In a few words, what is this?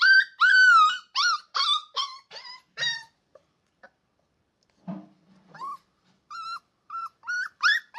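dog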